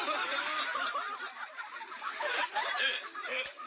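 Several voices laughing and calling out at once, overlapping throughout.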